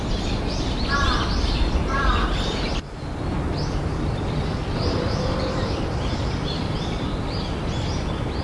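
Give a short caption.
Crows cawing in short runs of harsh, falling calls, several times over, while small birds chirp high and continuously in the trees.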